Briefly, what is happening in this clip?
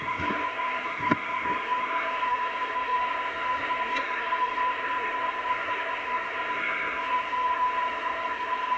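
Audioline PT340 CB radio's loudspeaker playing a received steady 1 kHz test tone with a hiss of noise over it. The signal is a weak one of about 1 microvolt from a signal generator, and the receiver is being aligned for better sensitivity.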